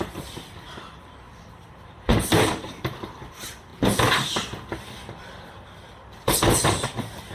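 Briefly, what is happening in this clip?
Kicks and punches landing on an Everlast Powercore freestanding heavy bag.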